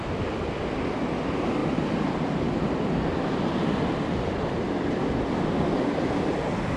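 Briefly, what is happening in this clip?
Ocean surf breaking and washing on the beach, a steady rush, with wind buffeting the microphone.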